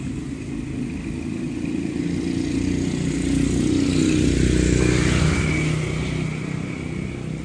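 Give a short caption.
Motor vehicles passing along a wet road: engine hum rising and fading.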